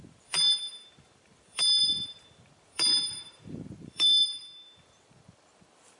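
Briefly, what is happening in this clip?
Hammer striking an improvised steel wedge driven into a saw cut in a pecan log.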